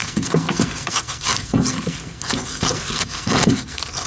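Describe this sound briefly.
Knives and a cleaver cutting fresh pineapples: a quick, irregular run of crisp slicing and scraping through the rough rind, with the cleaver cutting over a wooden chopping block.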